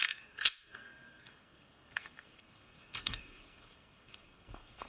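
Metal clicks and clinks of AR-15 rifle parts being handled during assembly: the bolt carrier group going into the upper receiver and the coiled buffer spring being picked up. Two sharp clicks in the first second, then a few lighter clinks spread through the rest.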